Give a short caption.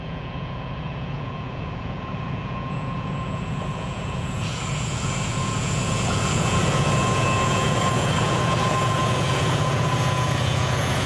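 NR class GE diesel-electric locomotive hauling a container train around a curve.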